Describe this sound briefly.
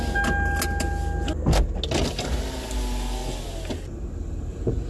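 Car noise inside the cabin.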